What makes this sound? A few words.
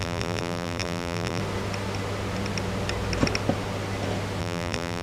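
sugar glider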